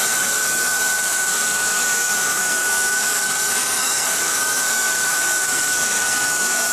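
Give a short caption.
Model jet turbine engine running steadily at about 85,700 rpm on its first test run: a steady high whine over a rushing hiss.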